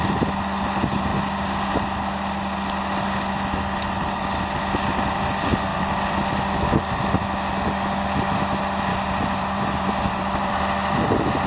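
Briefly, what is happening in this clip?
Allis-Chalmers HD11 crawler dozer's diesel engine running steadily as the machine pushes a pile of brush.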